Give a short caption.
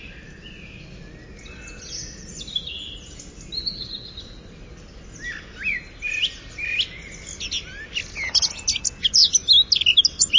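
Several songbirds singing and chirping at once, a chorus of quick trills and short whistled notes.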